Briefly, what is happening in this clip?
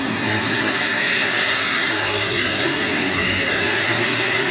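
GMC Pro Stock 4x4 pulling truck's engine at full throttle, hauling the weight-transfer sled.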